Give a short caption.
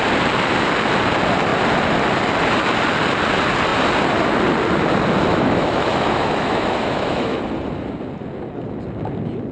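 Wind rushing over the camera's microphone in paraglider flight.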